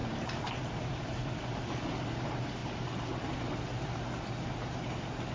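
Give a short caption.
Koi pond water trickling and pouring, with scattered small splashes and slurps as a crowd of koi jostles at the surface taking floating food pellets; a steady low hum runs underneath.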